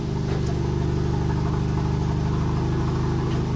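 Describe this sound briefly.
Audi sedan's turbocharged four-cylinder engine idling steadily.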